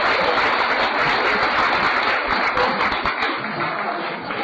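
Audience applauding, a dense continuous clapping that dies down near the end.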